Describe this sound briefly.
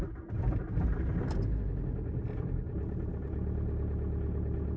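Volkswagen TDI diesel engine cold start.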